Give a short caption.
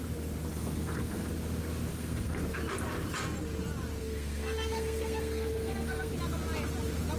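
Tracked hydraulic excavator running steadily with a constant high whine over its engine hum while its bucket digs in a rocky stream bed.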